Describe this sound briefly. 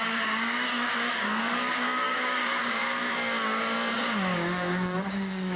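Lada rally car's four-cylinder engine held at high revs through a drift, with tyres squealing on tarmac.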